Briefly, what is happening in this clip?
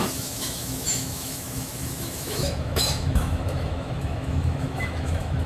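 Restaurant dishwashing station: dishes and utensils clink and knock.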